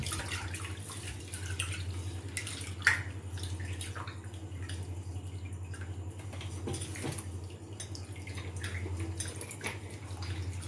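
Basmati rice being washed by hand in a steel bowl of water: the grains are swished and rubbed, with small splashes and drips, and one sharper splash about three seconds in. A low steady hum runs underneath.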